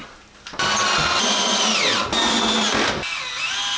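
Cordless drill driving screws into the plywood top shelf, starting about a second in, in three runs of motor whine; in the first two the pitch falls as the screw pulls tight.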